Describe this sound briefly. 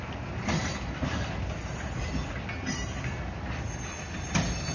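Norfolk Southern freight train's boxcars rolling past at close range: a steady low rumble of steel wheels on rail, broken by recurring clanks and a few brief high wheel squeals.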